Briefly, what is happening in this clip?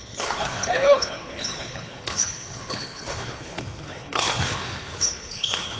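Badminton rally: sharp smacks of rackets hitting the shuttlecock, some in quick pairs, and sneakers squeaking in short high squeals on the wooden court floor.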